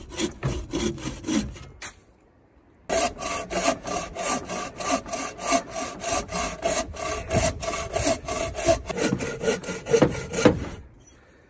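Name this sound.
bow saw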